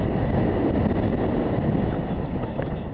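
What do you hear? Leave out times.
Wind rushing over a mountain bike's camera microphone along with the rumble of the tyres rolling fast over a dusty dirt singletrack, with a few faint rattling ticks.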